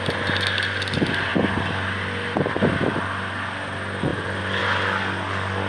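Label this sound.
aircraft engine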